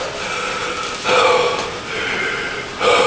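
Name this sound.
breathing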